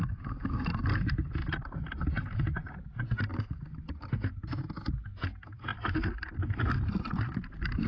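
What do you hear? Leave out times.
Water sloshing and rushing around a GoPro in its waterproof housing as it rides a fishing rig down into the sea, with many small knocks and clicks against the housing.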